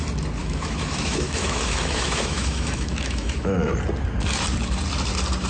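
Tissue paper rustling and crinkling as it is pulled back from a sneaker in a cardboard shoe box, with a few sharper crackles.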